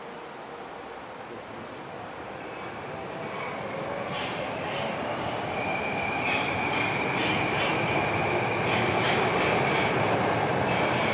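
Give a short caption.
Metrowagonmash 81-775/776/777 "Moscow-2020" metro train running past the platform. It grows louder with a rising motor whine.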